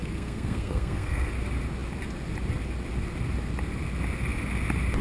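Steady low rumble of a sport-fishing boat idling, with wind noise on the microphone.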